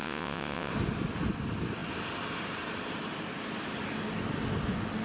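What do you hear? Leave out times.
Business jets' turbofan engines running loud and steady.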